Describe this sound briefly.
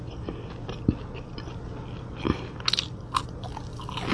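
Close-miked crunching as a person bites into and chews crisp chocolate-coated biscuit snacks.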